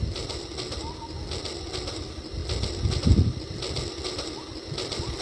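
A toy train runs along track laid through shallow water, with irregular hissing swishes and a low thump about halfway through. Birds chirp faintly in the background.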